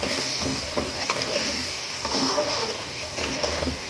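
Chicken and blended onion sizzling in oil in a metal karahi, with a metal spoon stirring and scraping against the pan in scattered short strokes. The onion paste is being fried down to cook off its water and raw taste.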